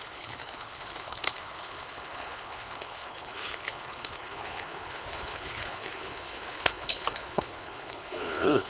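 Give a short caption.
Small wood fire crackling under a cast-iron pot of sauce: a steady low hiss broken by scattered sharp pops. A brief pitched sound.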